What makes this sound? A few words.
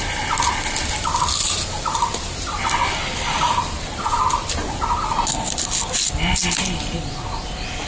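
onion slicing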